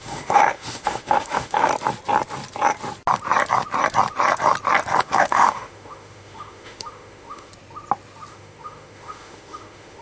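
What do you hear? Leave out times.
Spices (mustard seeds, poppy seeds and green chillies) being ground to a paste by hand on a grinding stone.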